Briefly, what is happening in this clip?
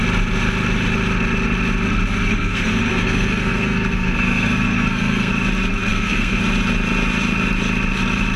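A vehicle engine running steadily at highway cruising speed, with a constant hum over road and wind noise.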